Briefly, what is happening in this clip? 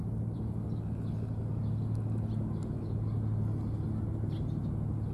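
A steady low mechanical hum, like a running engine or distant traffic, with a few faint short high ticks scattered over it.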